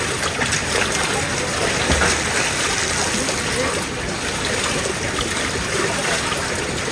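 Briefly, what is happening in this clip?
Steady, fairly quiet rush of running water.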